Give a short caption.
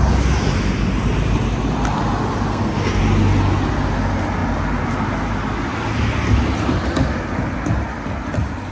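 Road traffic: a car engine running close by.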